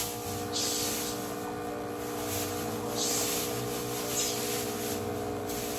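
Nescafé Dolce Gusto capsule coffee machine brewing: its pump hums steadily while coffee sprays into a glass mug, with louder hissing spurts every second or so.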